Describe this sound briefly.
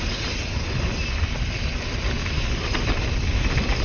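Mountain bike descending a dry dirt trail at speed: wind buffeting the microphone in a steady heavy rumble, tyres rolling over dirt and gravel, and small rattles from the bike over bumps.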